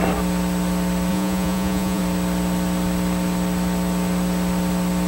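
Steady electrical mains hum, a low buzz with a thin high whine above it, unchanged throughout; the last of the earlier track sound dies away within the first half second.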